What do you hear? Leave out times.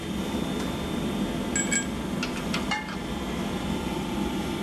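Hot steel being forged.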